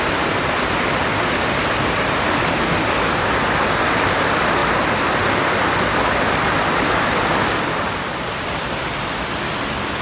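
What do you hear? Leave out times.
Rushing water of a rocky river running over small rapids.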